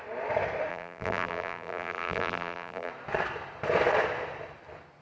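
Car exhaust backfiring in sharp, gunshot-like bangs, about five at uneven intervals, each trailing off briefly, fading out near the end.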